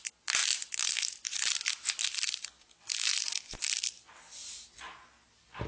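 A painted, hardened clay die cracking and crumbling as it is squeezed between the fingers: a dense run of crisp cracks and crunches, then softer crumbling of the white clay inside. A single dull knock comes near the end.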